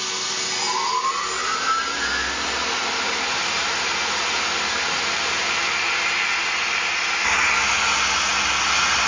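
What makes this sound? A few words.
machine tool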